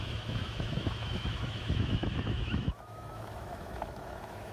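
Wind buffeting the microphone on a Tahoe motorboat running at speed, over the steady rush of its wake. About three seconds in the sound cuts abruptly to a quieter, even engine drone with the wake water.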